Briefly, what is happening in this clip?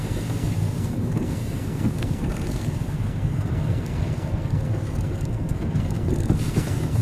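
Steady low rumble of a small van's engine and road noise, heard from inside the cab while driving.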